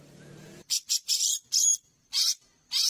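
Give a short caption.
Brown-cheeked bulbul (cucak jenggot) calling.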